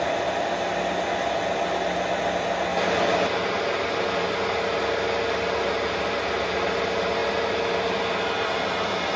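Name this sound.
lathe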